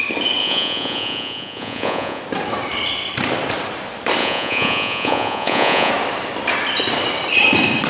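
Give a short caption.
Badminton rally: sharp pops of rackets striking the shuttlecock, mixed with short high squeaks of court shoes on the floor and footfalls.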